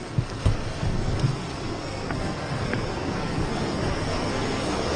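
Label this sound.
river rapids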